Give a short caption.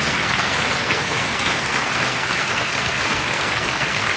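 Studio audience applauding steadily.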